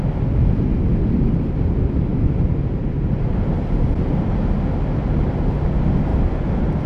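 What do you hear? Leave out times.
Kawasaki Z650RS parallel-twin engine running at a steady cruise, mixed with wind rushing over the microphone.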